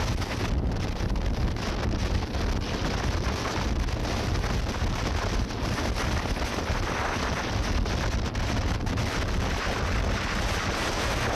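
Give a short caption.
A motorboat underway over open water: wind buffeting the microphone in a steady heavy rumble, with the rush and hiss of water along the hull.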